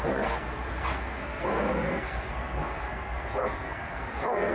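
Kangal shepherd dogs play-fighting, giving about five short barks and yips, one a little longer near the middle. A steady low hum runs underneath.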